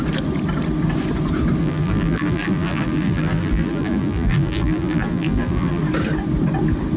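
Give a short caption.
Boat motor running with a steady low hum, under scattered light clicks and knocks.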